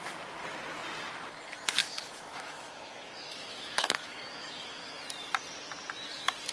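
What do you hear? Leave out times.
Birds chirping over a steady outdoor background hiss, with a few sharp clicks and knocks from a cycling helmet being handled and pulled on.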